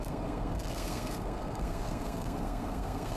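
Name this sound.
frying meat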